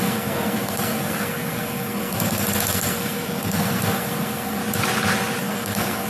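Computer mouse clicks about once a second, with a quick run of rapid clicks about two seconds in, over a faint steady hum.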